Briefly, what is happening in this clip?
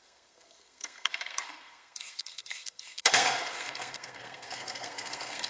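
A plastic crate rolls along a metal gravity roller conveyor.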